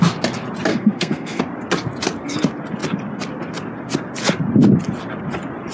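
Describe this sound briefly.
Quick footsteps and the crackle and knocking of a handheld phone being carried while someone hurries about searching.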